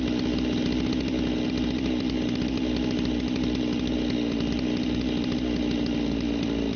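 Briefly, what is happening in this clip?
Neo-Tec NS892 two-stroke chainsaw with a 36-inch bar, held at full throttle in one long unbroken cut through a large log, a steady engine drone that wavers only slightly in pitch under load.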